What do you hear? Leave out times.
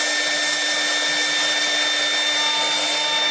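CNC router spindle running steadily while it carves a 3D relief into a wooden panel: a constant whine with an even hiss of cutting.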